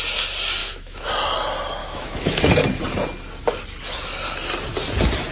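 Curtains rustling and swishing as they are pushed aside, with a few dull bumps about two seconds in and near the end.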